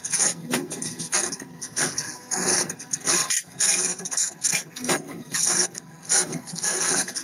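PD5-12 CNC stirrup bending machine running and working steel bar, with irregular sharp knocks and bursts of hiss and clatter about once or twice a second.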